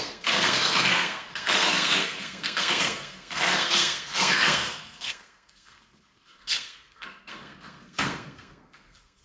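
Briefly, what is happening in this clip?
Rustling and scraping of a thin race-car body panel being handled and worked into place, in several long runs.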